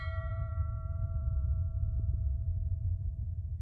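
A logo sting: a single bell-like chime struck right at the start, its high overtones dying away within about a second while its main tone rings on and slowly fades, over a steady deep rumbling drone.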